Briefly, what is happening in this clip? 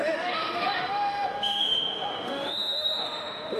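Several voices calling out over one another in a large, echoing sports hall during a wrestling bout.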